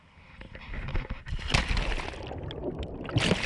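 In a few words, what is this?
water bubbles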